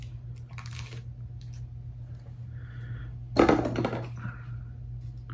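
Plastic packaging crinkling and rustling in the hands as a small figure piece is unwrapped, in short spells, with the loudest crackle about three and a half seconds in.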